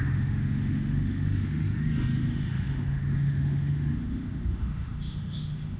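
A low, steady engine hum that fades about three and a half seconds in, with two brief high-pitched sounds near the end.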